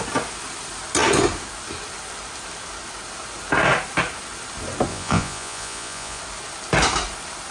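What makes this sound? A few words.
pots and pans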